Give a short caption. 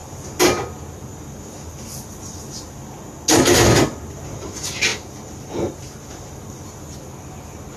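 A few scattered light knocks and clatters.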